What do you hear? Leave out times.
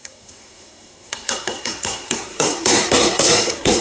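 Claw hammer driving a 40 mm poly pin through a roof edge trim's fixing slot. A few faint taps come first.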